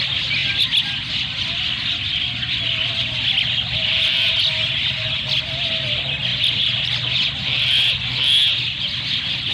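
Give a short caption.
A flock of mynas chirping and chattering without a break, many high calls overlapping into one dense mass that swells louder here and there. A steady low hum runs underneath.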